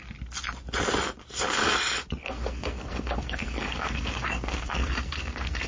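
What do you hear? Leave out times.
Close-miked eating sounds.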